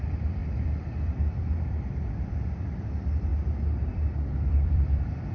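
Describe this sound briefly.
Steady low rumble.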